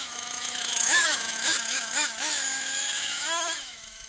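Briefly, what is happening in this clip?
Small nitro engine of a Thunder Tiger RTA4 S28 short-course RC truck revving up and down in quick surges as the truck drives the dirt track.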